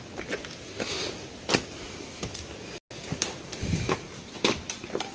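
Irregular footsteps and small knocks of people walking on stone and tile, with handling noise from a handheld phone. The sound cuts out completely for an instant a little over two and a half seconds in.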